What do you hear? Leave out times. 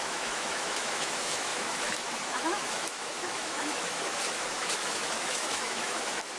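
Steady rushing of stream water.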